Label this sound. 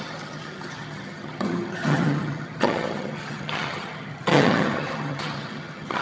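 thuds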